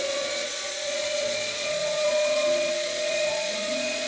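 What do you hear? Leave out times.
Rotary tool with a fine burr carving engraving into a silver knife handle.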